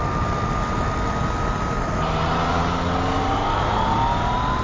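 Motorcycle riding along at road speed, its engine running under a steady rush of wind noise; from about halfway through the engine's pitch climbs gradually as the bike speeds up.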